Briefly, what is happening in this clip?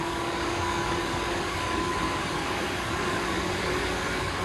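Tokyu 8500 series electric train running, heard from inside the motor car: steady wheel and track rumble with a traction-motor whine that slowly rises in pitch as the train gathers speed.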